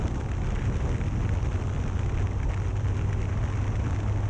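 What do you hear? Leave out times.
Yamaha FJR1300A motorcycle riding at speed: a steady, heavy wind rumble on the mounted action-camera microphone, over engine and road noise.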